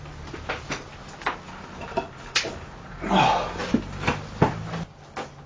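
Handling noises from skinning a hanging fallow deer carcass: scattered knocks and clicks. About three seconds in comes a short rasping noise, the loudest sound here, with a faint steady low hum underneath.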